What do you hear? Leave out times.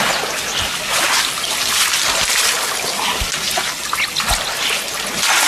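Elephants splashing in a shallow waterhole: water trickling and sloshing.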